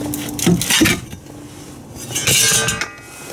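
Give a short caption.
A ratcheting screwdriver clicking in quick, irregular runs as it backs screws out of the plastic trim under the dash.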